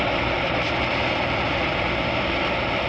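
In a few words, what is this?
radio static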